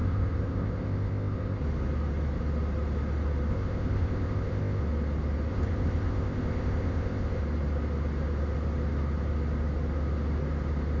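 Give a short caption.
Steady cabin noise of an Airbus A319 in flight, heard from a seat over the wing: a deep, even drone of engines and airflow with a few faint steady tones above it, unchanging throughout.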